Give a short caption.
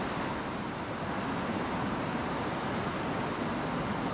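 Rapids on the Frying Pan River rushing, a steady noise of fast whitewater over rocks.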